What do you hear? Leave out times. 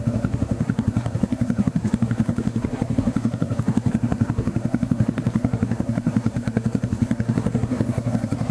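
Yamaha motorcycle engine running steadily at low revs, with even firing pulses and no revving.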